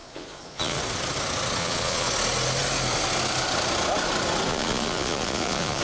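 Volkswagen Amarok pickup's engine running as the truck drives slowly past, over a dense outdoor noise with voices in it; the sound begins abruptly about half a second in.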